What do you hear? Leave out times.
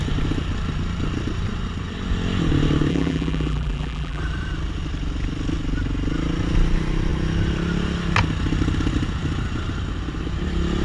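Off-road trail motorcycle engine running under changing throttle, its pitch rising and falling as it rides, with clattering from the bike over rough ground.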